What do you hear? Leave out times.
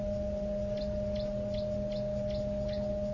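A steady humming tone, the loudest sound throughout, with birds calling over it.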